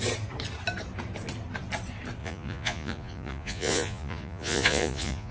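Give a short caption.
Two people eating noodle soup with chopsticks: noodles slurped from porcelain bowls, with many small clicks and taps of chopsticks on the bowls.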